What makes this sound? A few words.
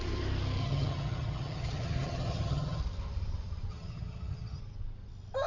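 rooster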